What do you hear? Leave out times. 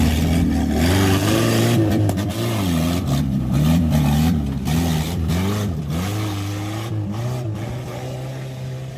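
A vintage flat-fender military-style jeep's engine revving as the jeep drives through a shallow river, its pitch rising and falling.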